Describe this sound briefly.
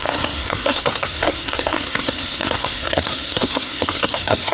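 Chopped garlic and shallots sizzling in hot oil in a stainless steel pan on a portable gas stove, while a wooden spatula stirs them with many sharp clicks and scrapes against the pan.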